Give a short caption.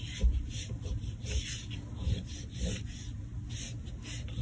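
Black oil pastel stick scratching and rubbing across paper in many short, quick strokes, faint throughout.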